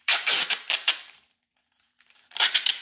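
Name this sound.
plastic wrapper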